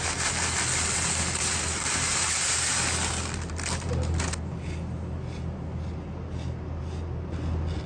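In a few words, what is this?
shredded dough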